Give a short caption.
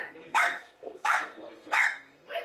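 Rough collie puppy barking over and over in short, high-pitched barks, often two or three close together, with only brief pauses between them.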